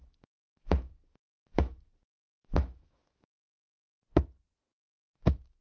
Falling on ground 1
By smashing and slamming a pillow on the couch, we created a foley sound that sounds like someone falling on the floor/ground or something heavy being dropped on the floor/ground.